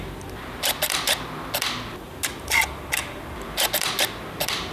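DSLR shutters firing repeatedly in live view: a Canon 5D Mark II and a Nikon D750 in its quiet shutter mode. A series of sharp mechanical clicks, many in close pairs, which is the shutter closing and reopening for each shot.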